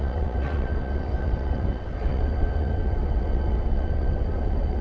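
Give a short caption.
EMD GP30 diesel-electric locomotive (Western Maryland 501) idling at close range with a loud, steady deep engine rumble. A faint, constant high whine sits over it.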